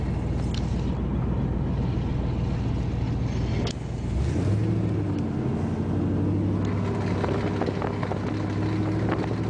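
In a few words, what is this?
car engine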